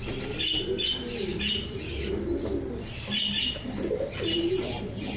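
Pigeons cooing, a low wavering coo going on and off, with short high chirps repeating about twice a second over it.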